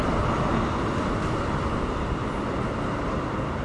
Williamsburg Bridge Path, New York, NY, USA - Williamsburg Bridge Path
Recorded at the Williamsburg Bridge Path.
Zoom H6
9 August 2019, 14:50